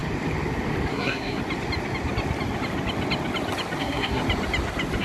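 Wind on the microphone and small waves slapping around a kayak, with a bird giving a rapid series of short high chirps, about three or four a second, from about a second in.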